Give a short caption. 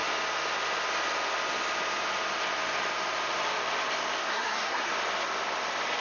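Ingram three-drum smooth steel-wheel asphalt roller's engine running steadily as the roller travels slowly.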